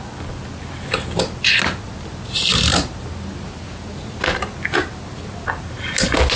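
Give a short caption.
Small magnetic balls clicking as they snap together, in irregular single sharp clicks with a few short rattling runs.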